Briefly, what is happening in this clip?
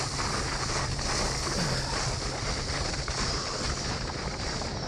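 Wind buffeting the microphone and water rushing and spraying under water skis towed at speed behind a motorboat, with a steady low hum underneath.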